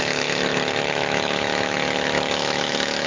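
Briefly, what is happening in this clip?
A John Deere 210 garden tractor's engine running steadily under load as it drags a weight-transfer pulling sled down the dirt track, its pitch drifting slightly.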